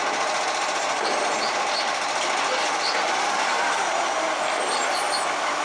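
Iveco Acco side-loader garbage truck running, its hydraulic side arm reaching out and lowering to grab wheelie bins: a steady mechanical rush with a sharp knock about half a second in and short high chirps scattered through.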